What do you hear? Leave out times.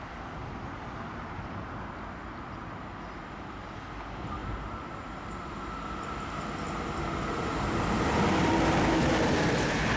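A train passing.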